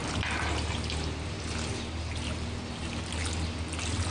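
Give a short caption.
Metal spoon stirring capeletti in tomato sauce in a ceramic dish: soft wet sounds of the sauced pasta, with three light clicks of the spoon against the dish.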